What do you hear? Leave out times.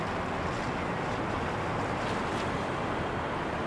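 A steady, dense wash of noise layered from recordings of waves breaking and rushing water, with a car's road noise mixed under it.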